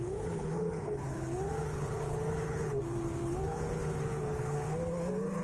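FPV racing quadcopter motors whining in flight, the pitch rising and falling with the throttle.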